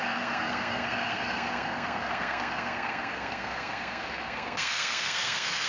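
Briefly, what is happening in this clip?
Diesel locomotive idling, a steady engine drone with a low hum.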